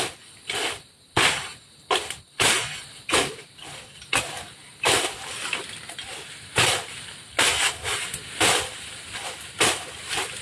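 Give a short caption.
Machete strokes slashing through grass and brush while clearing undergrowth.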